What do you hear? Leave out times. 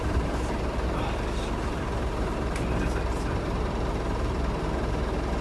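Steady low rumble of the DMV's diesel engine running, heard from inside the cabin.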